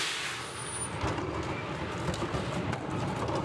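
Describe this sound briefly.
CCC Pak-Mor rear-loader garbage truck's diesel engine running steadily with an even hum for a little over half the time.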